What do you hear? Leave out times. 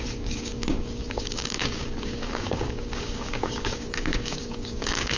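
Hands crushing and crumbling gym chalk: irregular crisp crunches and crackles with softer scrunching, a few sharper snaps, over a faint steady hum.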